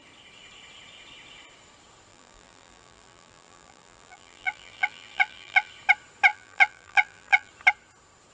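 Turkey call yelping like a hen: a run of ten short, evenly spaced yelps, about three a second, starting about four seconds in and growing louder after the first couple.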